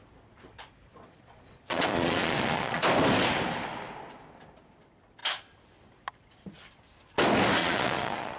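Three loud rifle shots on a firing range: two about a second apart, then a third some four seconds later, each dying away in a long echo. Between them comes a shorter, fainter crack.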